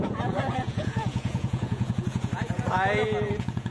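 Motorcycle engine running close by at low speed, a rapid, even putter that goes on under the voices.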